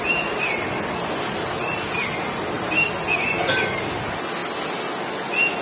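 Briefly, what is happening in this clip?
Birds chirping in short repeated calls over a steady outdoor noise bed.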